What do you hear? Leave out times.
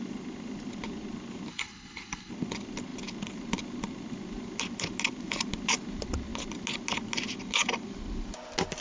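Chef's knife cutting on a cutting board, with sharp knife clicks and scrapes. First it slices raw chicken tenders.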